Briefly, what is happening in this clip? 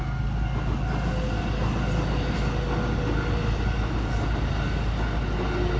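Keikyu electric train running on the rails with a continuous low rumble.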